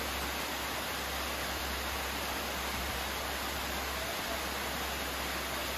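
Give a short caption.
Alder Creek, running high with snowmelt, rushing and cascading down over granite rock: a steady, dense rush of water with a low rumble underneath.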